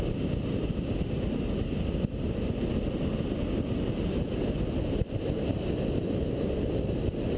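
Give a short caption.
Steady, loud rush of airflow over the microphone of a camera mounted on the wing of a hang glider in flight.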